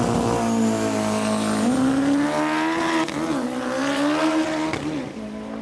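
Turbocharged 4G63 four-cylinder of a 1600 hp Nissan Pulsar GTI-R drag car running hard: the engine holds a steady pitch for about two seconds, then its pitch climbs with a few brief dips as the car accelerates down the strip.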